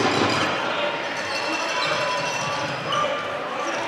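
Basketball being dribbled on a hardwood gym floor, under a steady murmur of crowd chatter in a large gym.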